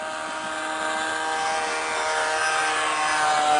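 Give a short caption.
RC model airplane's motor and propeller running steadily in flight, growing louder as the plane comes close.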